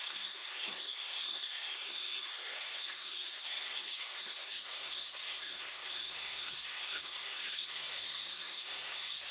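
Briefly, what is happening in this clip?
Electric angle grinder with a cutting disc slicing through a block of ice: a loud, steady high whine with grinding and scraping as the disc bites into the ice.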